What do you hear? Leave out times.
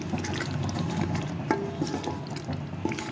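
Spice masala frying in oil in a pot, sizzling and bubbling, fried until the oil has separated out.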